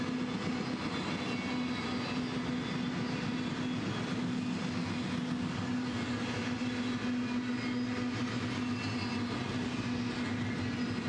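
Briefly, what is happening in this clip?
Double-stack intermodal train of loaded container well cars rolling past: the steady run of steel wheels on the rails and the cars rattling, with a steady hum.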